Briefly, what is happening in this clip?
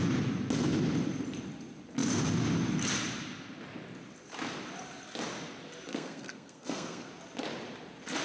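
An armed drill team striking in unison with rifles and boots on a hardwood gym floor, each hit echoing in the hall.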